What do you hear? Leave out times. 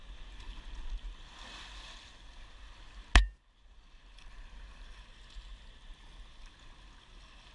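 Paddle strokes and water splashing and lapping against a plastic whitewater kayak moving down a channel, with a low wind rumble on the microphone.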